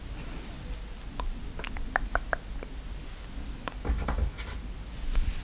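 Light clicks, taps and soft scratching from handling a mug of hot chocolate topped with marshmallows, with a quick run of ticks about two seconds in and a few more later.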